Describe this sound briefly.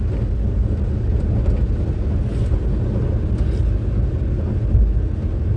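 Engine and road noise inside the cab of a moving vehicle being driven along a road: a steady low rumble.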